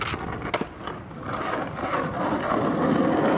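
A rough, rolling scrape-like noise that grows louder and stops abruptly near the end, with a sharp click about half a second in.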